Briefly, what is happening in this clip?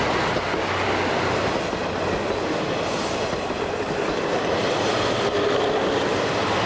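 Kiha 183 series diesel express train passing close by: its diesel engines run and its wheels clatter over the rail joints.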